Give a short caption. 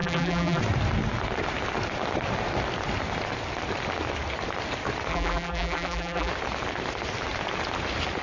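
Steady rain falling, with many small drops ticking.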